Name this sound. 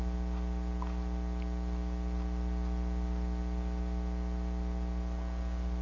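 mains hum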